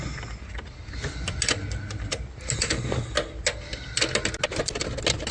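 Small metal clicks and taps of a wrench on a 10 mm nut as it is run down onto the alternator's output terminal stud. The clicks are scattered at first and come more often in the last second or two.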